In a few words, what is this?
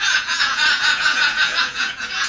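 laughter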